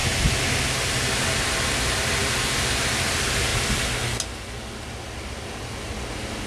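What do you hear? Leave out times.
Windmere DF-7 7-inch oscillating fan running, a steady rush of air with a low motor hum.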